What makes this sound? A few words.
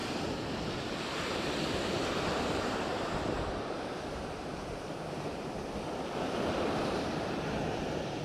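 ocean waves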